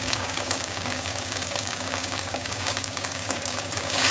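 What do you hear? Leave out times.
Minced corned beef with onion and garlic sizzling in a non-stick frying pan as it is stirred with a silicone spatula.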